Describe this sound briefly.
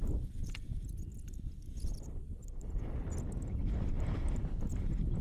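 Wind buffeting the camera microphone during a tandem paraglider flight: a loud, low rumble that swells and dips.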